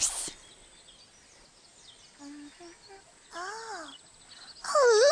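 Wordless character voice sounds: a quick vocal sound at the start, a rising-and-falling vocal 'ooh' about three seconds in, and a louder vocal sound near the end. In between there is a quiet lull with a few soft short notes.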